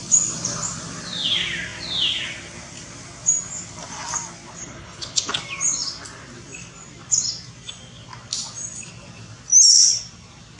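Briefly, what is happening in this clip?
Baby macaque giving scattered high-pitched squeaks and chirps.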